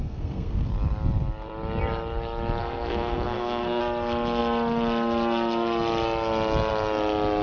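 DLE 85 twin-cylinder two-stroke petrol engine of a large radio-controlled FW-190 model flying overhead, set rich during break-in. It comes in out of wind rumble on the microphone about one and a half seconds in, then holds a steady drone with a slowly wavering pitch.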